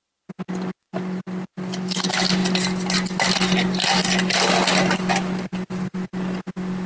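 Foil wrapper of an Upper Deck hockey card pack crinkling as it is handled and opened, loudest in the middle few seconds. Under it runs a low electrical hum that cuts in and out.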